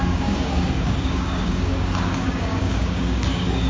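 A volleyball being passed back and forth, with a few sharp slaps of hands and forearms on the ball in the second half, over distant players' voices and a steady low background hum.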